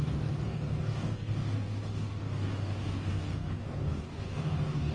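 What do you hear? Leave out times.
Inside a moving Volvo B7RLE single-deck bus: the engine drones steadily together with road noise, its note rising and falling as the bus pulls away, changes gear and eases off.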